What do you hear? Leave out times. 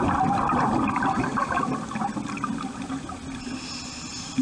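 Scuba diver breathing through a regulator underwater.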